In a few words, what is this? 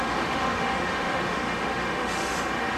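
diesel engine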